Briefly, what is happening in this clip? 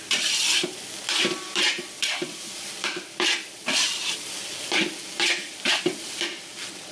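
Metal spatula scraping and clanking against a steel wok as rice is stir-fried, with many irregular strokes over a steady sizzle. A few strokes ring briefly.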